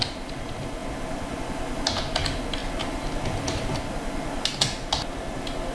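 Computer keyboard keys being typed in short bursts of clicks with pauses between them, over a steady low background hum.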